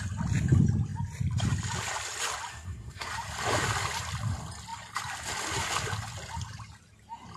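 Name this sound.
water splashing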